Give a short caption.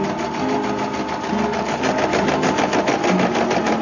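Portable computerized embroidery machine (CNY e960) running, its needle stitching in a rapid, even rhythm as it sews the outline of a design.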